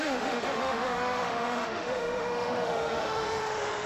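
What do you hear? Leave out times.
Racing longtail boat engine running flat out.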